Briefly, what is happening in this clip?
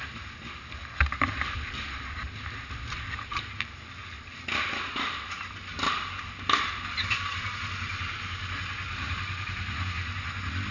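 ATV engine running low and steady while the machine works through mud.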